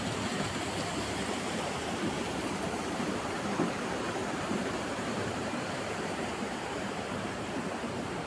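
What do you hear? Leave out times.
Water rushing and splashing steadily where a wooden water wheel's outflow spills into a pond.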